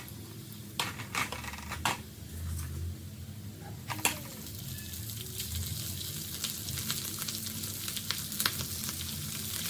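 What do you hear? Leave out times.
Wooden spatula scraping and tapping a metal wok while minced garlic fries in a little oil with a light sizzle.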